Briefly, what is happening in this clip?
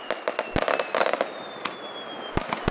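Fireworks display.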